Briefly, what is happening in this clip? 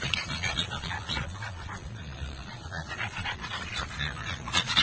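American Bully puppy panting in a quick run of breaths.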